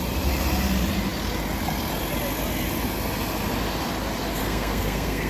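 Street traffic noise: cars driving past close by at low speed, with a louder low engine rumble about half a second in.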